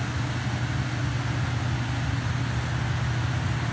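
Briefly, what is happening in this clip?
A steady machine drone: a low hum under an even hiss that holds constant throughout.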